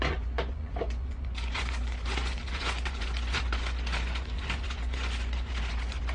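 Plastic courier pouch crinkling as it is handled and cut open with scissors: a few separate crackles at first, then dense, continuous crinkling from about one and a half seconds in.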